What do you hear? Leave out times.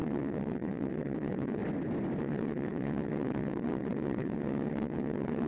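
Steady, loud wind rush on the microphone of a camera mounted on a moving bicycle.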